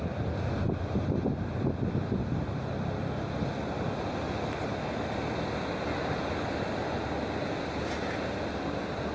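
Wind buffeting the microphone in a few gusts in the first couple of seconds, over a steady rushing noise that runs on evenly.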